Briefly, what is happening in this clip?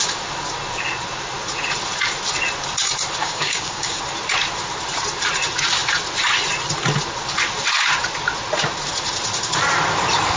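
Irregular light clicks, taps and scrapes as a rusty pressed-steel toy tractor body is turned over in gloved hands.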